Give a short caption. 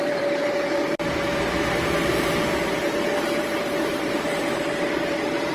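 Yenar YF 60210 roll fluting machine running, its cutting tool fluting a milling roll: a steady machine noise with a constant whine.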